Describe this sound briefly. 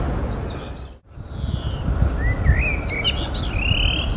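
Songbirds singing in several short phrases of trilled and warbling notes over a steady low background rumble.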